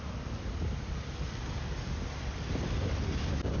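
Wind buffeting the microphone of a moving scooter over a low rumble of engine and traffic noise, growing a little louder near the end.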